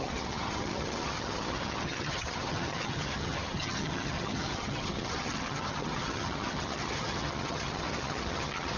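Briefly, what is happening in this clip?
Rushing whitewater of a shallow river rapid around the kayak, with frequent short splashes of water against the hull and paddle, and wind buffeting the microphone.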